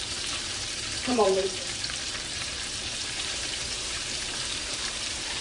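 Battered turkey pieces deep-frying in hot oil in a cast-iron skillet: a steady sizzle. A short voice sound, falling in pitch, cuts in about one and a half seconds in.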